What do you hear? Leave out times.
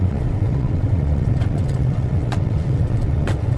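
Semi truck's diesel engine drone and road noise heard from inside the cab on a gravel road, with scattered sharp clicks and rattles.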